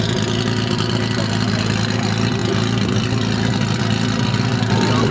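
Ferrari F40's twin-turbocharged V8 idling steadily, with an even low engine note.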